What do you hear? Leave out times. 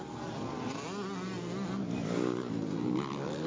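Dirt bike engines racing on a dirt track, revving up and down continuously as the bikes accelerate, shift and slow for corners and jumps.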